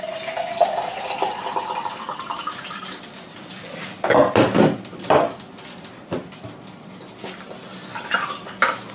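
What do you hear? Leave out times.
A metal spoon scraping out a tin can and knocking against the can and the rim of a cooking pot: scattered sharp clinks.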